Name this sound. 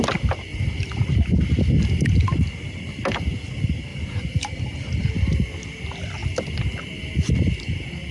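water sloshing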